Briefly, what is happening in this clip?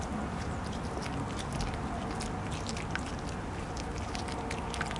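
A cat chewing and crunching food close up.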